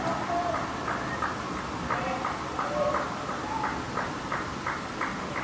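Birds chirping: many short, irregular chirps with a few falling whistled notes over a steady open-air hiss.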